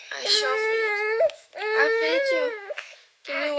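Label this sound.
baby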